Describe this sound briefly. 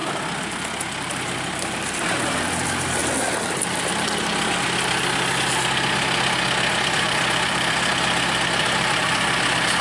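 Kubota M6060 tractor's diesel engine running.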